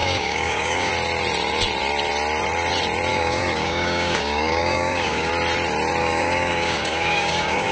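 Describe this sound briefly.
Backpack brush cutter engine running under load as the blade cuts through weeds, its pitch wavering up and down as the load changes.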